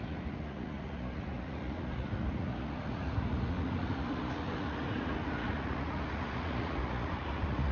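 Strong wind buffeting the microphone, a steady low rumble.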